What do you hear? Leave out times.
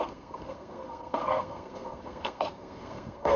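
Metal tongs knocking and clicking against a stockpot as boiling perciatelli is stirred.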